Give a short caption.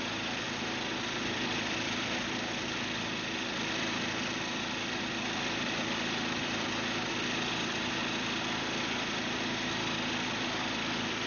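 John Deere tractor engine running steadily while driving, at an even pitch and loudness throughout.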